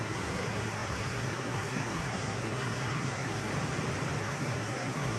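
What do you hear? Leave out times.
Argon (TIG) welding arc on mild steel pipe: a steady hiss with a low hum underneath.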